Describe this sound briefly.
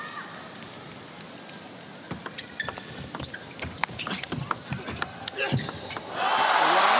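Arena crowd shouting and chanting between points.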